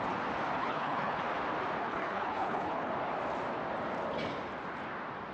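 Steady noise of heavy motorway traffic passing close by, a constant even roar that eases slightly near the end.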